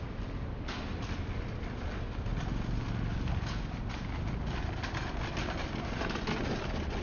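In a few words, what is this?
traffic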